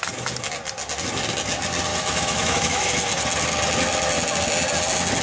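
Tractor-tire mud truck's engine running at the line, getting louder about a second in and then holding steady.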